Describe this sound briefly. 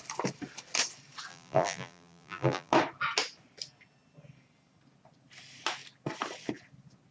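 Hands opening a cardboard trading-card box: scattered light clicks and taps of cardboard, with short stretches of rustling as the lid comes off and the inner box is slid out.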